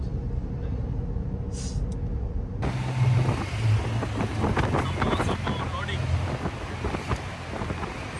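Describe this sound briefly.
A road vehicle running while driving, with steady engine and road rumble.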